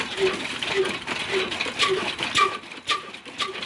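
Belt-driven chaff cutter chopping green fodder stalks as they are fed in, turned by an old diesel engine through a line shaft. A regular beat about twice a second, with sharp chopping clicks about halfway through.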